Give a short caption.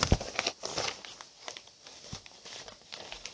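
Irregular rustling and crinkling close to the microphone, with scattered sharp clicks and crackles: handling noise, something being moved about and rubbed right at the mic.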